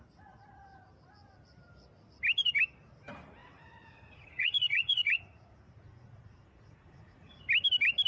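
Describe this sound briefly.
Sooty-headed bulbul (kutilang) singing.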